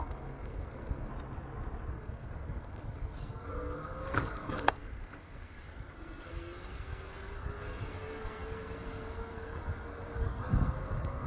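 An electric fatbike's motor whines while riding, its pitch gliding slowly upward as the bike gathers speed. It sits over a steady low rumble of wind on the microphone, with a few sharp clicks and a heavier low gust near the end.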